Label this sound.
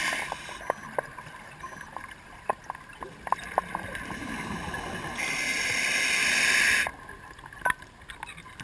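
scuba bubbles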